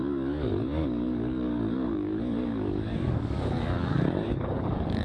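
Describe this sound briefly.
Motocross bike engine heard from a camera mounted on the bike, revving up and falling back over and over as the rider works through the gears on the track.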